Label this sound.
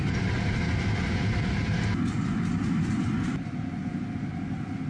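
boiling liquid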